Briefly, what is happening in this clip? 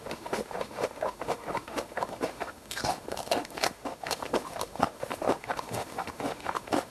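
Close-miked eating of stir-fried pepper japchae and steamed flower buns.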